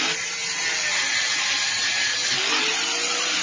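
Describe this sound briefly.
Angle grinder with a cut-off disc grinding through metal on the moped's engine, cutting down the substitute shaft fitted in place of the missing one.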